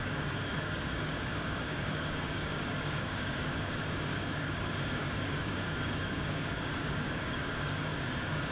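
Steady engine and airflow noise inside an airliner's cockpit on final approach, with a constant low hum under it.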